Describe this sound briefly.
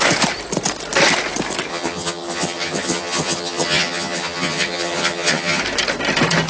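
Horses' hooves clip-clopping on a dirt road in an irregular run of knocks.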